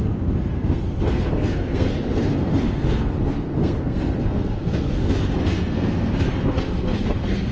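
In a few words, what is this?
freight train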